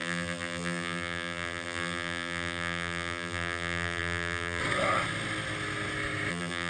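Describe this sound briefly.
Several vintage 340 cc fan-cooled two-stroke snowmobile engines.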